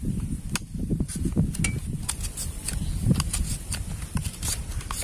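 A knife shaving and whittling a thin strip of bamboo: irregular short scraping strokes with sharp clicks of the blade on the bamboo, over a low rumble.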